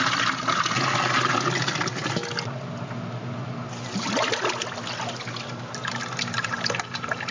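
Running water pouring and splashing in two spells, with a pause of about a second between them, over a steady low hum.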